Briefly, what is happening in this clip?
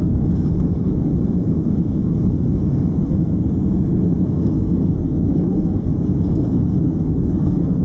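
Jet engines of a Boeing 767-300ER at takeoff thrust, heard from inside the cabin.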